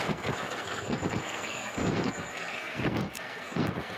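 In-car noise of a GAZ rally car driven at speed on a stage road: a steady rushing roar of engine, tyres and road with several heavy thumps from the underbody and suspension, roughly one a second.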